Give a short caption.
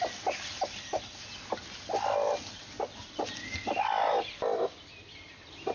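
Hen sitting on her eggs in a straw-lined nest, clucking in several short calls as eggs are taken from under her.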